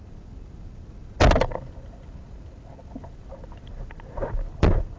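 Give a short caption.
Rubber-band speargun fired underwater.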